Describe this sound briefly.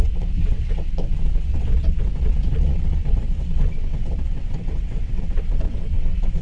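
Steady low rumble of a moving cable-lift ride.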